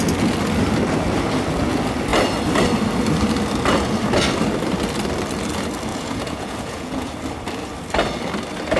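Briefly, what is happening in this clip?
Korail passenger coaches rolling along the platform, wheels clicking over rail joints, the running noise getting steadily quieter.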